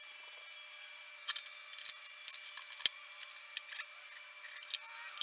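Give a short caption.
Irregular sharp metallic clicks and clinks of hand tools and engine parts being handled as the clutch is reassembled and the clutch cover is fitted.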